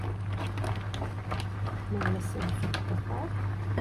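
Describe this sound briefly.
Mussels bubbling in a pan of wine sauce.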